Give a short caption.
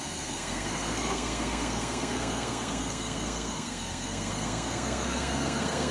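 Self-loading concrete mixer truck's Yunnei YN4102 four-cylinder diesel engine running steadily as the machine drives and manoeuvres.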